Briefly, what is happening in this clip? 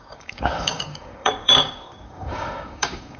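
Chopsticks tapping and scraping on a metal sheet pan: about five light clinks.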